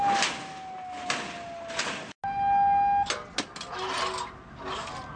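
A long, steady horn blast that sags slightly in pitch over about two seconds, then a second, shorter blast at the same pitch. Voices and noise follow in the second half.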